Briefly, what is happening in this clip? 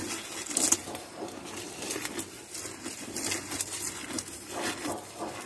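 Young bull tearing off and chewing long grass leaves, an irregular run of ripping, crunching and leaf-rustling sounds.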